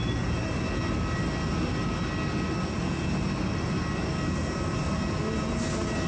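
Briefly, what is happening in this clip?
Jet airliner's turbine running steadily.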